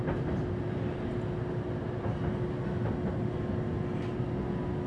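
Toyohashi Railroad 780-series tram running along street track, heard from inside the car: a steady rumble with a constant low hum and a few faint clicks.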